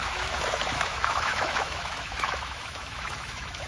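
Many fish splashing at the surface of a pond, a dense crackle of small splashes that eases off somewhat after about two seconds.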